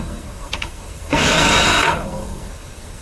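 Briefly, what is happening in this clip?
Ryobi cordless drill boring into a wooden fence post.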